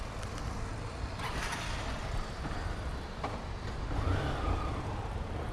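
Motorcycle engine running at idle, then pulling away, with a short rise in engine sound about four seconds in. A few light clicks over the rumble.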